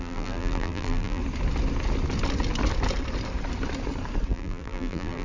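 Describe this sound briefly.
On-One Scandal hardtail mountain bike riding fast down a loose gravel and dirt trail: tyres crunching over stones, with the chain and bike rattling over bumps and a steady low rumble of air rushing past the camera.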